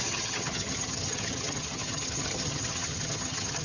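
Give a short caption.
Toilet tank refilling after a flush: the Fluidmaster fill valve hisses steadily at low, gravity-fed 20 psi water pressure, while the refill tube runs water into a plastic jug.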